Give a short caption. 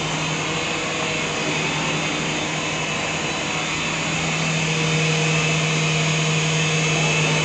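Radio-controlled toy helicopter's small electric motors and spinning rotor blades giving a steady whirring buzz as it hovers and flies about, getting a little louder later on.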